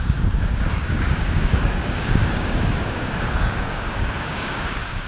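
Ocean surf washing on the beach, with wind buffeting the microphone; the wash eases off near the end.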